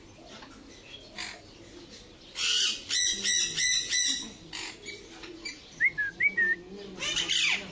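Alexandrine parakeet squawking: a harsh burst a few seconds in, then a quick run of about five harsh calls, a few short whistled chirps, and one more loud squawk near the end.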